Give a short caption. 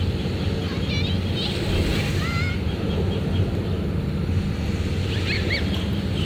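Steady low rush of wind and surf, with scattered bird chirps and a few short whistled calls.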